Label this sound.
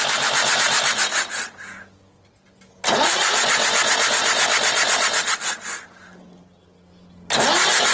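engine starter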